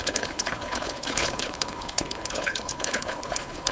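Electric trike's motor running with a steady high whine while riding on pavement, over a fast, uneven ticking and low rolling noise.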